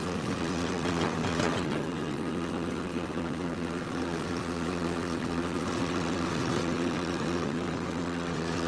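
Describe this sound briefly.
Kubota B2601 compact tractor's three-cylinder diesel engine running steadily while the tractor works the soil around a stump.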